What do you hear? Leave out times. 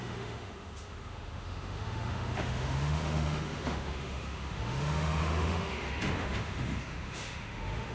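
Heavy diesel engine of a dump truck or bulldozer at work, revving up and dropping back over and over.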